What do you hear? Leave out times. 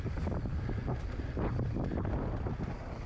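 Mountain bike descending a dry, dusty dirt trail at speed: wind buffeting the camera microphone over the steady rumble of the tyres on loose dirt, with frequent small knocks and rattles from the bike.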